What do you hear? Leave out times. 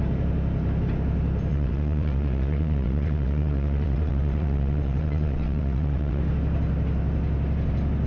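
Tractor's diesel engine running steadily under load, pulling a reversible plough through the ground, heard from inside the cab; the pitch holds even throughout.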